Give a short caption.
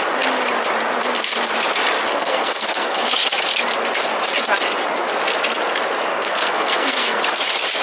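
Fresh green plant strips rustling and clicking as they are interlaced by hand into a woven mat, a dense run of small cracks and snaps over a rustle.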